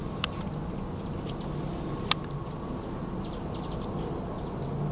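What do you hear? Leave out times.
Hummingbirds' wings trilling: a high, buzzing whistle that comes and goes as the birds fly close by.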